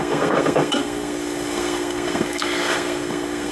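Light metallic clicks and taps of M1 rifle parts being handled, a sharper knock at the start and another about half a second in, as the coiled operating rod spring is picked up, over a steady low hum.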